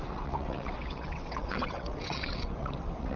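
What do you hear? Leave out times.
Fly line being stripped in by hand from a boat: soft rubbing and small scattered clicks.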